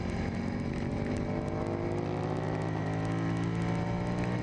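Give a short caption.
Race motorcycle engine heard from onboard at full speed, its pitch climbing under acceleration and dropping through shifts and braking into corners, over heavy wind rush on the microphone.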